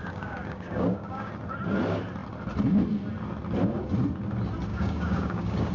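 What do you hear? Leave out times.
Two supercharged AA/gas drag cars idle loudly at the starting line.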